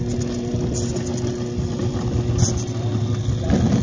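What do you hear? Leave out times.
Line-marking robot's motor running with a steady, even hum as it drives over asphalt.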